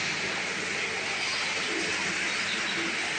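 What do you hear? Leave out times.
Light rain falling steadily, an even hiss.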